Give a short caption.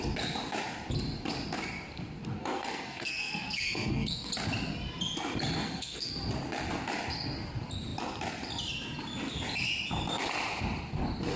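Squash rally: a squash ball struck by rackets and smacking off the court walls many times, with shoes squeaking and shuffling on the wooden court floor.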